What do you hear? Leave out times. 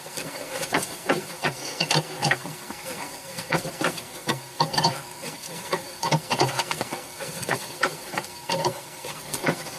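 Irregular metallic clicks and clinks of an adjustable wrench turning an Acme tap by hand through a cast-iron nut, the wrench shifted on the tap between short strokes as the last of the thread is cut. A faint steady hum lies underneath.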